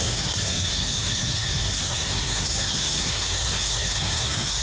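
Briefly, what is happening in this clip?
Steady outdoor background: a constant high insect buzz over a low rumble.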